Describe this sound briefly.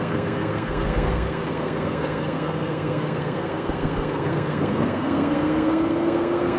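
A vehicle engine idling steadily.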